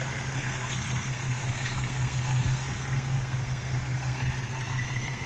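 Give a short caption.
Automated side-loader garbage truck's engine running with a steady low drone as the truck drives through the intersection.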